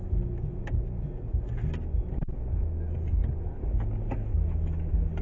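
Car driving: steady low engine and road drone, with a few faint clicks.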